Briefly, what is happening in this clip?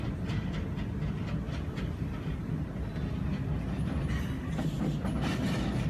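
MRT train running along an elevated track, heard from inside the carriage: a steady rumble of wheels on rails.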